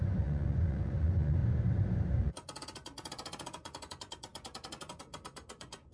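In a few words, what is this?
vehicle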